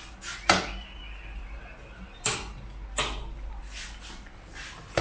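Light kitchen handling sounds while making pancakes: a few separate knocks and clicks of cookware and utensils, several seconds apart.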